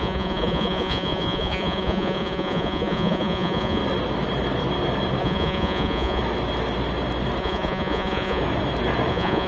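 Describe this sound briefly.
Cabin noise of a CSR Zhuzhou AMY light-rail train running at speed: a steady, even rumble of wheels on track and running gear, with a thin, steady high-pitched tone over it.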